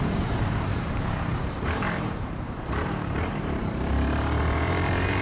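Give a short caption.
Wind and road noise of a motorcycle ride, with the bike's small single-cylinder engine running underneath.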